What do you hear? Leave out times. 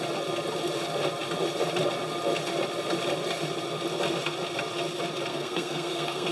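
Drum chicken plucker running: its motor hums steadily while a scalded bird tumbles against the rubber plucking fingers on the spinning plate, with constant clattering knocks and a hose spraying water into the drum.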